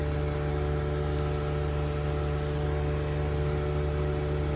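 Steady low hum with several steady pitched tones inside a car's cabin, the car idling.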